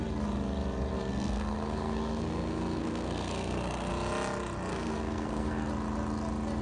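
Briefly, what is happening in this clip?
Pickup truck engine revving hard in a burnout, rear tyres spinning on a water-wetted pad.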